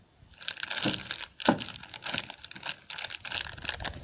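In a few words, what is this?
handling noise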